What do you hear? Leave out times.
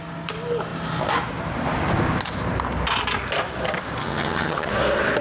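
Polyurethane skateboard wheels rolling over concrete, with scattered sharp clacks and knocks of boards hitting the ground.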